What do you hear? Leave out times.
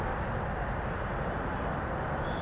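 Steady traffic noise in a stopped jam: motorcycle and car engines idling close by, with a few short, faint high tones now and then.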